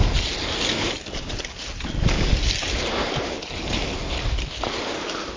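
Footsteps and rustling through long dry grass and brush as a person and a few sheep push through it, with low thumps on the body-worn microphone, loudest at the start and again about two seconds in.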